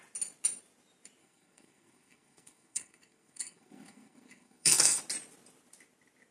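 Small metal parts of a spray gun clinking and tapping as they are handled, a few scattered clicks, with one louder burst of about half a second roughly four and a half seconds in.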